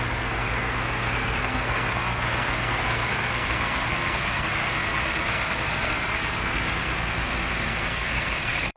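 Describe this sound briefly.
JCB JS200 tracked excavator's diesel engine running steadily with its hydraulic pump loaded, a rough drone the owner calls snoring badly, the pump very rough.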